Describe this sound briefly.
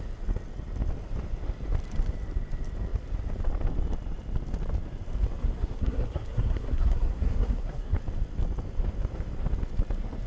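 Wind buffeting the microphone of a motorcycle-mounted camera while riding, with the motorcycle's engine running underneath.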